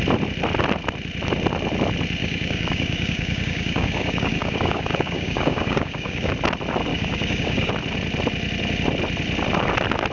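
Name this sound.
motorcycle engine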